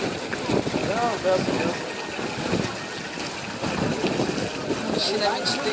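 Water from a stone fountain's spouts splashing into its basin, under the hubbub of many people's voices.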